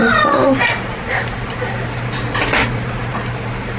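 A voice briefly at the start, then a couple of light clicks from a plastic comb and hair clips being handled while hair is sectioned, over a steady low hum.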